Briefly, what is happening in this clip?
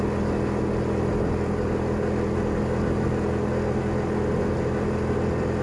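An engine running steadily at a constant speed.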